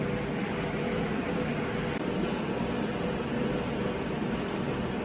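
Indoor stationary bike whirring steadily as it is pedalled at an easy recovery effort, with a steady hum and a broad even air noise.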